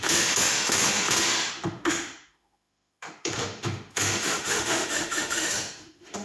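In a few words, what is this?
impact driver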